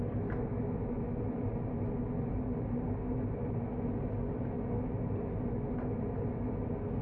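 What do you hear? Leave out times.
A steady mechanical hum with a few faint taps of a wooden spatula against a frying pan as chicken and broccoli are stirred.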